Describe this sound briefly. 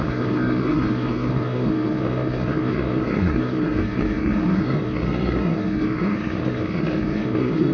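Speedboat outboard motor pulling away under power while towing a banana boat.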